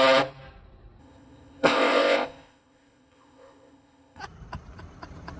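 Hornblasters Safety Horn 232, a fire-truck-style air horn run off an onboard compressor and tank, sounding two short, loud blasts of about half a second each, the second about two seconds in.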